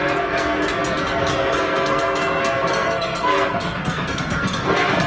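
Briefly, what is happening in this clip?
Steam locomotive chime whistle blowing a chord of several tones: a long blast, a longer one, two brief toots.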